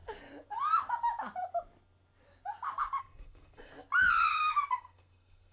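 A person's voice making three high-pitched squawks. The first and last slide down in pitch, the middle one is short, and the last is the loudest.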